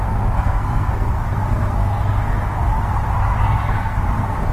workum: berth of marina restaurant - the city, the country & me: sheep vs. road drone
berth of marina restaurant, sheep vs. road drone
the city, the country & me: july 31, 2015